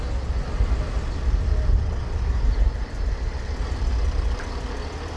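Car engine idling close by: a low, uneven rumble that stops suddenly near the end.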